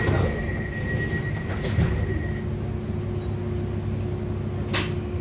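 Interior of an electric regional train standing at a station with its doors just shut: a steady high tone stops about two and a half seconds in, a knock comes about two seconds in and a sharp click near the end, over the carriage's steady low hum.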